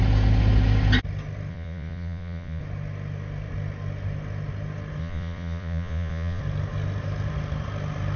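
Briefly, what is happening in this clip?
Skid-steer loader engine running loudly while it dumps feed.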